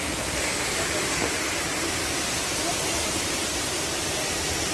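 Small waterfall with a steady rush of falling water.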